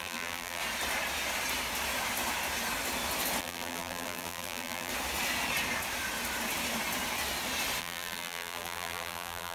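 Rajdhani Express LHB passenger coaches running past at speed: a loud, steady rush of wheels on rail with a rhythmic clickety-clack over the rail joints and a faint falling whine. It starts to fade near the end as the last coach goes by.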